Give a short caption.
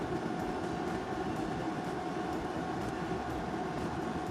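Steel rollers of a rubber-sheet roll machine running with a steady mechanical drone and hum, as a red rubber sheet feeds through.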